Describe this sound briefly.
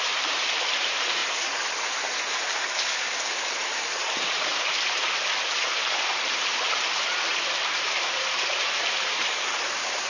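Steady rushing hiss of running water.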